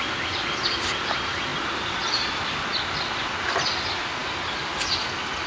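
Steady outdoor background hiss with a few faint bird chirps, and a light click about three and a half seconds in.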